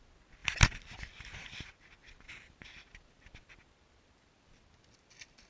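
Two sharp thumps about a second apart, then faint scattered rustling and ticks.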